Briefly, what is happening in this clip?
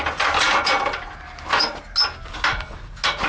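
Irregular rustling and crackling of dry, leafless shrub branches being pushed and handled.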